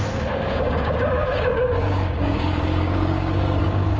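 Onboard sound of a racing truck's diesel engine running at speed, a steady low drone with wind and road noise.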